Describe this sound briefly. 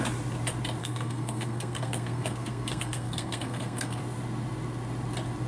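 Typing on a computer keyboard.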